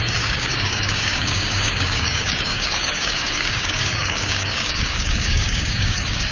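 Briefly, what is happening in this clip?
Many jets of an illuminated floor fountain splashing water onto wet paving: a steady hiss of falling water, with a low rumble underneath.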